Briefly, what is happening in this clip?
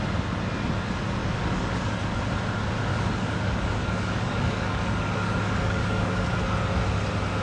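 Cat D6H Series II crawler dozer's six-cylinder Cat 3306 diesel running steadily as it pushes dirt with its blade.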